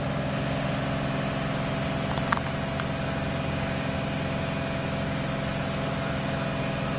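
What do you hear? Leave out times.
Steady mechanical drone with several held tones.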